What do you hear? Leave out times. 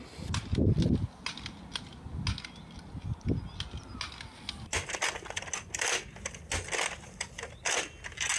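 Plastic Nerf dart blaster clicking.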